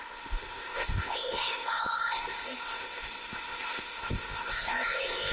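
Footsteps scuffing and knocking on a steep dirt trail, with a brief high-pitched voice calling out about one and a half seconds in.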